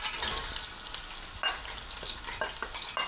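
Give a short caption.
Sliced onions frying in a pot of hot cooking oil: a faint sizzle broken by a handful of sharp pops or clicks.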